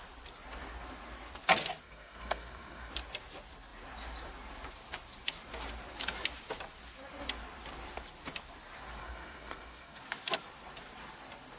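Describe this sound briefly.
Insects trilling steadily at a high pitch, with scattered light knocks and clicks of bamboo poles being handled.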